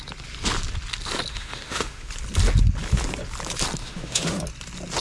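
Footsteps walking over dry grass and leaf litter on a river bank: a run of irregular steps, with a low thump about two seconds in.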